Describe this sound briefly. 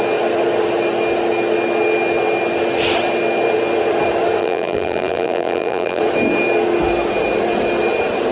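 Wet/dry shop vacuum running steadily as its hose is worked over a bare floor, a constant rush of air with a steady whine on top.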